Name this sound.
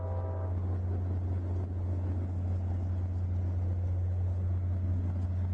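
train horn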